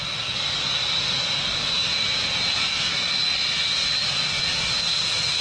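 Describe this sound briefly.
Boeing 727's three Pratt & Whitney JT8D jet engines at takeoff power as the jet accelerates down the runway toward liftoff. The roar grows steadily louder as it approaches, and a high whine holds steady.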